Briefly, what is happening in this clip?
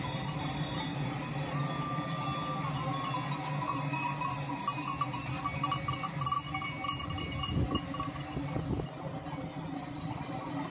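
Bells on a herd of goats clanging and jingling continuously as the animals walk by, many bells ringing at once.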